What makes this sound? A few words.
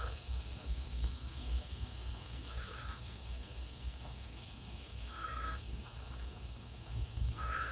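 insects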